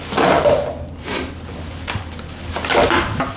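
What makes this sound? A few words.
plastic bag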